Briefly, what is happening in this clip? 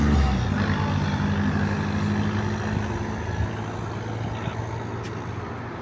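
Street traffic.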